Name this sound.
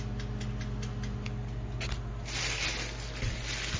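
toaster oven timer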